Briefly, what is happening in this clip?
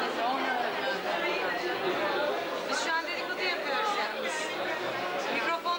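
Crowd chatter: many people talking at once in overlapping conversations, a steady hubbub with no breaks.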